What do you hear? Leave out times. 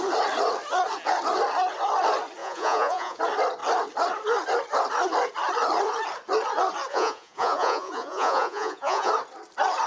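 A pack of Fila Brasileiro dogs barking, yipping and whining all at once in a continuous din of overlapping calls, with only brief lulls now and then.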